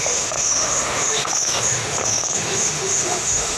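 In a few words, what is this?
insect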